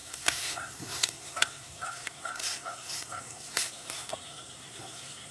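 An animal calling a run of about eight short, arched notes, roughly three a second, which stops about three seconds in. A few sharp clicks fall among the calls.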